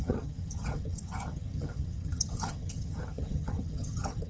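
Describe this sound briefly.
A chunk of white chalk being bitten and chewed.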